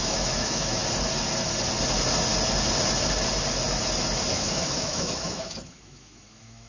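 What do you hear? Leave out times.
Volvo Penta AQ211A V8 marine engine started with the key and running steadily at idle, drawing antifreeze from a bucket through its water intake hose into the cooling system.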